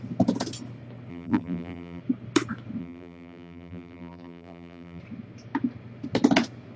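Computer keyboard typing: sharp key clicks in short clusters, a quick flurry at the start, a few single clicks, then another flurry near the end, over a low steady hum.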